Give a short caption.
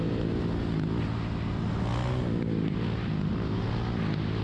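Dirt bike and sport quad engines running on the move, with the pitch rising and falling as the throttles are worked during a quad wheelie.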